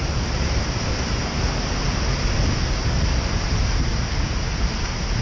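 Steady rush of wind buffeting the microphone of a camera moving on a bicycle, over the hiss of tyres on a wet road.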